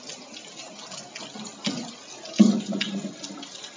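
Steady rain falling on a wet open yard, an even hiss with scattered small ticks of drops. A short low-pitched sound stands out about two and a half seconds in.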